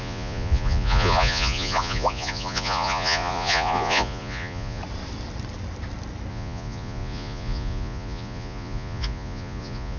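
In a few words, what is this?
water splashing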